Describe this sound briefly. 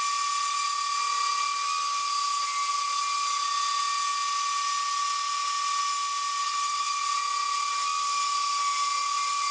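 Mafell FM 1000 router spindle on a CNC mill, running at about 20,000 rpm and cutting 2 mm FR4 fiberglass with a diamond-toothed 2 mm cutter at full depth. It makes a steady high whine, with fainter higher tones that shift slightly in pitch now and then.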